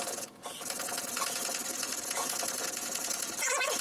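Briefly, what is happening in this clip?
A steel chisel held in the MPower FastTrack Mk2 sharpener is rubbed back and forth over its sharpening stone, making a steady gritty scraping.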